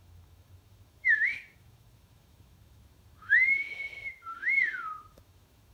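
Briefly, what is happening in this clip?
Whistling: a string of clean whistled notes, short rising and falling glides, single or in pairs with pauses between.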